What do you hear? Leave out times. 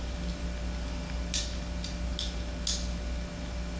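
Light, irregular plastic clicks and taps from a small toy car being fiddled with in a toddler's hands.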